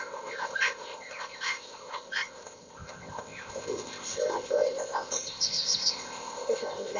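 Farmyard turkeys and other domestic fowl calling in short wavering bursts, with a high, quick trill from a small bird about halfway through.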